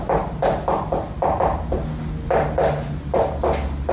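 Dry-erase marker writing on a whiteboard: a run of short strokes and taps, a few per second, with a pause of about half a second just after the middle. A low steady hum runs underneath.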